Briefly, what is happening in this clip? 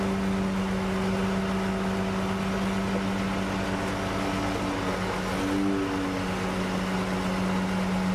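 Heavy diesel engine of a tipping dump truck running at steady raised revs.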